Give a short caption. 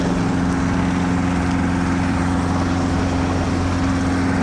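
Robinson R22 Beta helicopter's four-cylinder piston engine and rotor system running steadily, heard from inside the small cockpit as a loud, even drone with a low hum.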